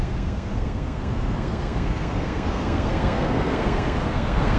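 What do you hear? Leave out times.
Sea surf breaking on the beach at high tide, rising and falling as the waves come in, with strong wind buffeting the microphone.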